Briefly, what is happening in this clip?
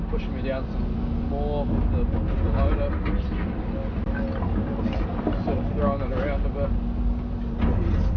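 Excavator engine and hydraulics heard from inside the cab: a steady low diesel drone, with a hydraulic whine that shifts in pitch as the boom and bucket move. Occasional knocks are heard, from concrete chunks being moved.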